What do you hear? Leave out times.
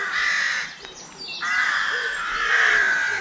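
Crows cawing: a run of about nine harsh caws in quick succession.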